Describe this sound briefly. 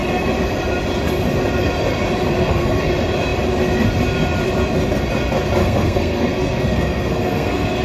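Freight train of coal gondola cars rolling past close by: a steady rumble and clatter of steel wheels on the rails, with thin steady squealing tones from the wheels over it.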